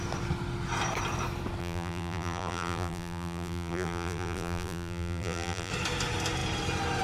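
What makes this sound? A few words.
truck engine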